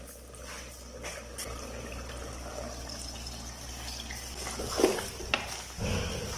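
Chicken simmering in its juices under a glass lid, crackling faintly over a low steady hum. From about four and a half seconds in, the lid comes off and a spatula stirs and scrapes the chicken pieces around the nonstick pan, louder and uneven.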